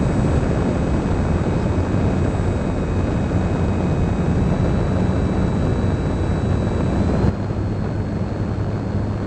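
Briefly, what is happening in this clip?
Parkzone Radian electric glider heard from its onboard camera: steady wind rush and propeller noise with the whine of its brushless motor.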